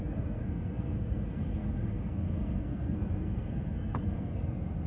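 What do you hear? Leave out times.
Steady cabin roar of an Airbus A318-111 on final approach, heard inside the cabin: engine and airflow noise from its CFM56 engines, with a faint high whine that wavers slightly in pitch.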